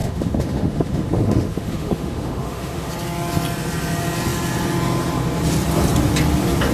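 Detachable chairlift top-station machinery: a clunk at the start as the chair comes into the station, then a steady whirring hum with a few held tones from the station's conveyor wheels and drive, growing louder as the chair runs through.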